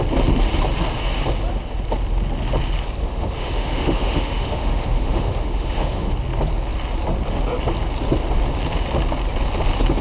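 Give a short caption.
Jeep Wrangler JK driving slowly over a rough dirt trail, heard from inside the cab: a steady low engine and driveline rumble with a hiss of tyres and rain over it.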